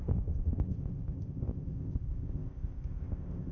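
Wind buffeting the microphone: a loud, steady low rumble, with a few faint clicks.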